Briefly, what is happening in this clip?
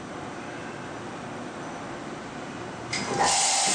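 Okuma & Howa Millac 561VA CNC vertical machining center running its program, a steady mechanical whir from the spindle and axis drives.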